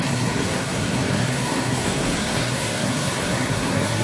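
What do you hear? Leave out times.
AJAX fixed-column CNC boring machine running.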